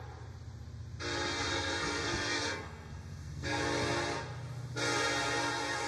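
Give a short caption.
Norfolk Southern EMD SD70ACe diesel locomotive's multi-chime air horn sounding repeated blasts for a grade crossing.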